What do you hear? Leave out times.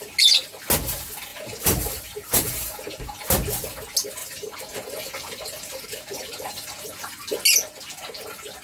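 Caged lovebirds giving short, sharp, high-pitched chirps scattered at irregular intervals.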